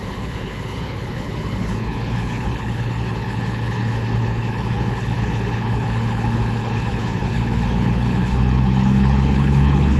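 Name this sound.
diesel train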